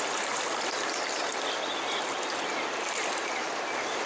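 Steady rush of a broad salmon river's current flowing past the bank.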